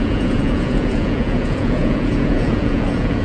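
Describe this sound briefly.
New York City Subway R160 car pulling out of a station.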